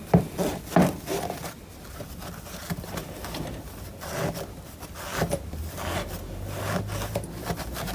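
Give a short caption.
Small engine parts and hand tools being handled at a workbench.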